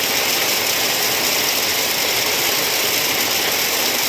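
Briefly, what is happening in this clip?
Heavy rain falling steadily on leafy trees: a dense, even hiss of countless drops.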